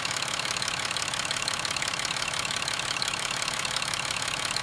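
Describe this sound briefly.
International DT466 turbo diesel idling with its valve cover off.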